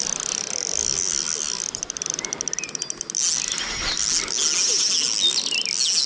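Spinning reel being wound, a rapid run of ratchet-like clicks from about one and a half to three seconds in, over a steady high chirring of insects.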